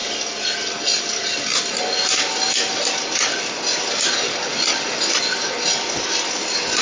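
Coffee beans popping in a Hottop KN-8828B-2K+ drum roaster at first crack: about a dozen irregular sharp cracks, like popcorn, coming thickest one to three seconds in. Under them runs the roaster's steady hum.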